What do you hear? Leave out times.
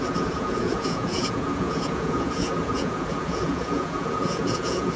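Graphite pencil scratching softly across paper in short, irregular strokes as lines are drawn.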